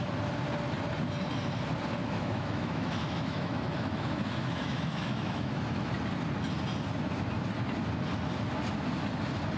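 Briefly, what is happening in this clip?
Double-stack intermodal train's loaded well cars rolling past: a loud, steady rumble of steel wheels on rail.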